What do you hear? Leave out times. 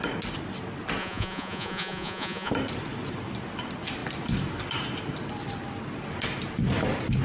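Wooden rolling pin rolling out chapati dough on a plastic board: irregular light clicks and knocks.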